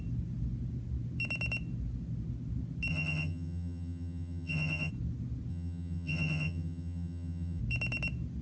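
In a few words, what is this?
alarm clock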